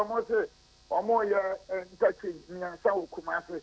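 Speech only: a man talking in narrow, phone-line sound with a faint electrical buzz behind it, pausing briefly about a second in.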